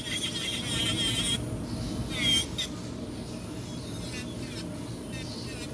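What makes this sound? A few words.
nail file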